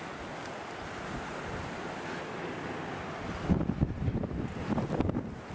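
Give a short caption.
Wind buffeting the microphone over the wash of surf.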